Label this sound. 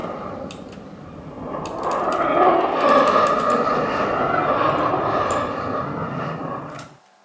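noise effect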